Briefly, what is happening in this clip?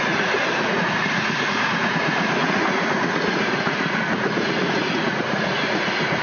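A ChS4 electric locomotive and its passenger coaches pass close by. Their wheels clatter steadily over the rail joints.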